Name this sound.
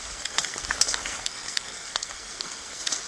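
rain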